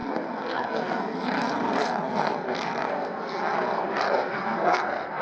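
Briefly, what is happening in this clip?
Eurofighter Typhoon's twin EJ200 turbofan engines running loud as the jet flies its display overhead: a dense, steady jet noise whose pitch slides slowly as it passes.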